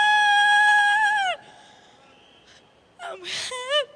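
A female singer holds a long high final note that bends down and cuts off about one and a half seconds in. After a short pause there is a brief breathy vocal sound, a gasp or exhale, near the end.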